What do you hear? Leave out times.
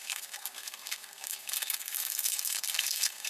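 Paper and cardboard gift-box packaging crinkling and tearing as it is worked open by hand.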